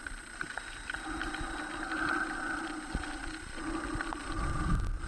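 Underwater ambience picked up by a submerged camera: a steady rush of water with faint humming tones and scattered sharp clicks, swelling into a louder low rush of water about four and a half seconds in as the camera rises to break the surface.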